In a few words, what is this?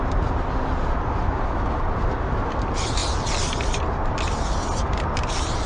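spray paint can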